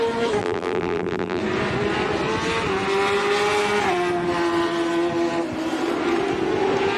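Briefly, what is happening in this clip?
Several sport motorcycles racing at high revs, their engine notes overlapping and rising and falling in pitch as they accelerate and pass.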